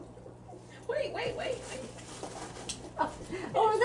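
Indistinct women's voices and laughter, with a single short click about three seconds in.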